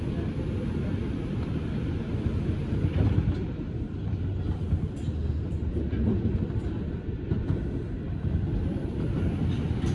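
Bombardier R142 subway car running between stations, heard from inside the car: a steady low rumble of the wheels on the track.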